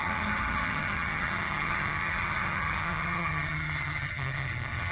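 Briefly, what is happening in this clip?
BMW S1000RR superbike's inline-four engine at high revs.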